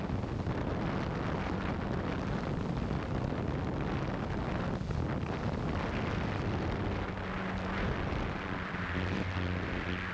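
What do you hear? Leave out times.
An engine running under loud rushing noise.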